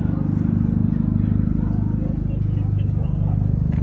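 A car engine idling steadily close by, a low, even note with a fast regular pulse.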